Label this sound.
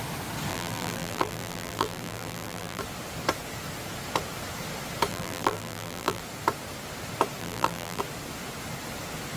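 knocking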